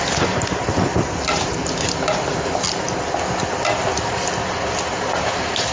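Chopped cashews and whole spices sizzling in hot oil, stirred with a wooden spatula. Scattered sharp clicks break through the steady sizzle.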